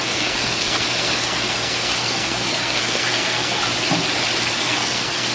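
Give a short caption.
Two pool water jets arcing from the pool wall and splashing into the pool: a steady splashing hiss of falling water.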